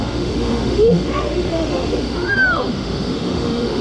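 Steady low rumble of heavy shipyard machinery, a crane working close by, with a constant droning hum.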